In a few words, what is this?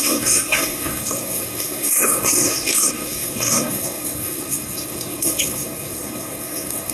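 spoon and pot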